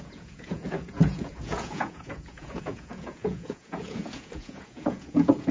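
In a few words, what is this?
goat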